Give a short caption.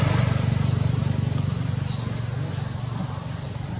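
A motor vehicle passing by.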